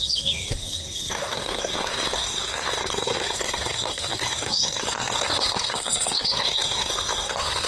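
Birds chirping, with scratchy clicking and rustling from about a second in as a thin wire is wrapped and twisted around a load of small sticks.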